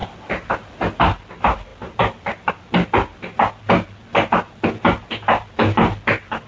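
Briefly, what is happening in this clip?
Tap shoes striking a tiled floor in hoofing footwork.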